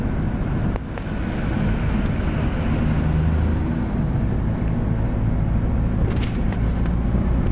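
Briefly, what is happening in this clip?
City bus engine running with road noise, heard from inside the bus as it drives along.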